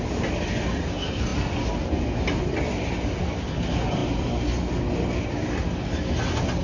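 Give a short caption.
Empty open-top ore wagons of a freight train rolling past: a steady low rumble of steel wheels on rail, broken by frequent clanks and rattles from the wagons.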